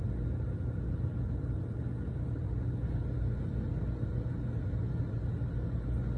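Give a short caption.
Pressure washer running steadily, a constant low drone with no change in speed.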